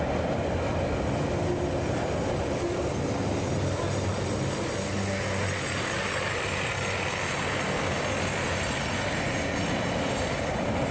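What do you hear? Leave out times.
Container wagons of a freight train rolling past close by with a heavy rumble and wheel clatter on the rails.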